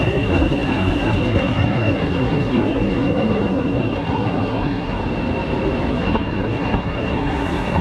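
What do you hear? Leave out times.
Class 20 diesel locomotive running as it hauls a train of passenger coaches slowly round a curve, with a steady low rumble of engine and wheels.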